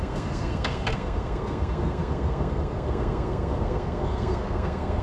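Steady low rumble of an underground railway station, swelling slightly over the first couple of seconds, with two short sharp clicks about a second in.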